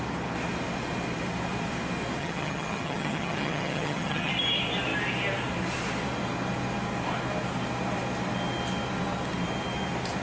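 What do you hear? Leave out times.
Fire apparatus diesel engine running steadily, a constant low hum.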